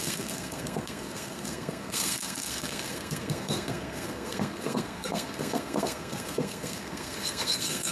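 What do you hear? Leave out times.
Small wire whisk stirring a crumbly almond and oat flour mixture in a glass bowl, its wires ticking and scraping rapidly against the glass.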